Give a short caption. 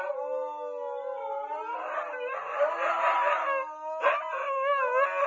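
Two huskies howling together: long wavering howls that glide up and down in pitch, their voices overlapping.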